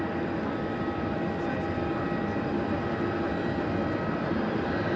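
Jet engines of a Boeing 747-400 on its landing roll just after touchdown: a steady rush of engine noise with a few thin whining tones, getting slightly louder near the end.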